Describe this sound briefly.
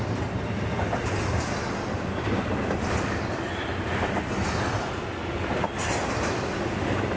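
Double-stack intermodal container freight train rolling past close by: a steady rumble of cars, with the clickety-clack of wheels over the rail joints.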